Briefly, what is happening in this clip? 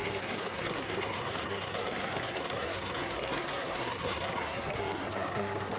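Old crawler bulldozer's engine running loud and steady close up.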